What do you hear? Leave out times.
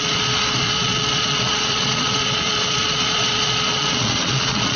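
Power drill running at a steady speed with a high whine, spinning a rotary brush on a flexible rod to clear lint from a dryer vent duct.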